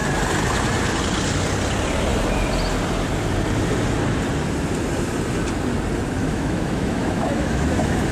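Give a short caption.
Street traffic noise: cars driving past, a steady rush of engine and tyre sound.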